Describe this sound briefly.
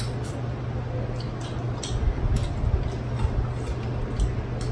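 Crab leg shells cracking and being picked apart by hand, with irregular sharp clicks and snaps and wet eating sounds. A steady low hum runs underneath.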